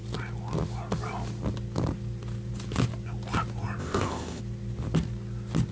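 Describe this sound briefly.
A house cat batting and grabbing at a bare hand: scattered soft taps and scuffs of paws against skin, over a steady low hum.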